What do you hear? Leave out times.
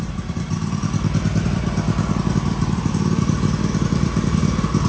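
Honda GX620 20 hp V-twin engine running through its newly fitted muffler, blipped by hand at the throttle linkage.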